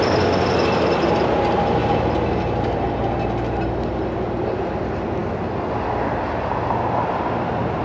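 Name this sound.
road traffic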